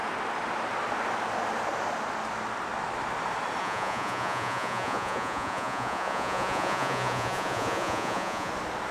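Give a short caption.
Street traffic.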